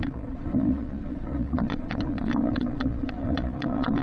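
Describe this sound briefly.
Water splashing and slapping against a small sailboat's hull while it is under way, with many short sharp knocks over a steady low rumble.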